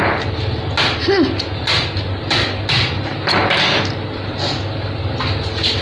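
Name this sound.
knocking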